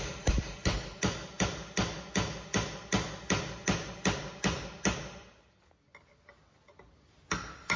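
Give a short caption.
Hammer blows on a steel drift set in a forklift axle's king pin bore, knocking out the seized king pin bearing race.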